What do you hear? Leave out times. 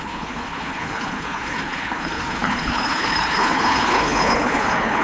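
Road traffic: a car drives past close by.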